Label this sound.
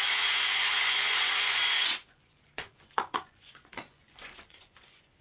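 cordless drill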